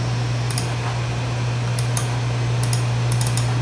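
Computer mouse clicks: several short, faint clicks, some in quick pairs, mostly in the second half, over a steady low electrical hum.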